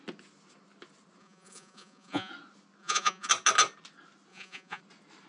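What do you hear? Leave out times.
Light metallic clinks and taps of a bolt and small hardware being fitted to a motorcycle's front fender.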